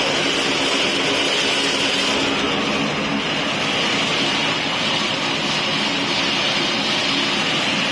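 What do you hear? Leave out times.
Steady machine noise from a running pet-food baking oven line, its fans and conveyor, with a low steady hum under an even hiss.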